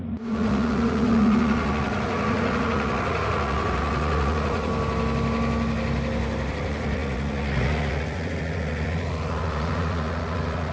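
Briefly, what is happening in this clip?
Engine of an asphalt road roller running steadily close by as it drives over fresh asphalt, a loud hum with a steady drone.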